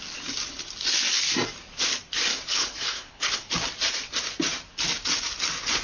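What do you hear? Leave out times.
Large dry leaves crinkling and rustling in irregular bursts as a hand presses and arranges them as leaf litter on terrarium soil.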